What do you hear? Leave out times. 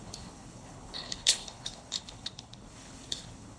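Scattered metal clicks and clinks of a tube-flaring tool being put together, a steel die lifted from its plastic kit case and fitted into the tool.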